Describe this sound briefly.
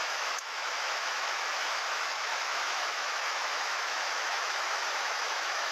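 Shallow mountain stream rushing over cobbles in a steady, even hiss.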